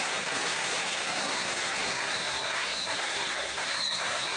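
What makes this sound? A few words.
firecrackers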